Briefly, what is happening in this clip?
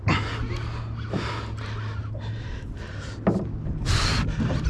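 Panga's outboard motor idling with a low steady hum, with a few short rushes of hiss over it.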